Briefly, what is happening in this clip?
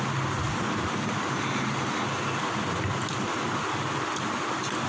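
Steady background noise like a running fan.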